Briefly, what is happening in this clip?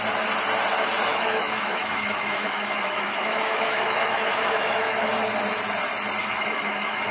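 Countertop electric blender running, mixing instant yeast into a creamy liquid bread batter.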